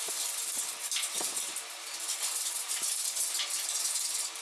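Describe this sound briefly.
Hand sanding of a Royal Enfield Bullet's painted steel side box with sandpaper: a continuous rasping scrape made of many uneven strokes, as old paint and rust are rubbed off.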